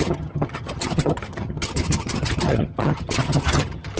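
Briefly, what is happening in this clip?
Quick runs of clicking with a few louder knocks, from hoisting gear hung off a ceiling beam as a long wooden stair stringer is raised against the beam.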